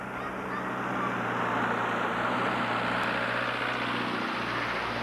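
A motor vehicle's engine running close by, a steady low hum under road and traffic noise.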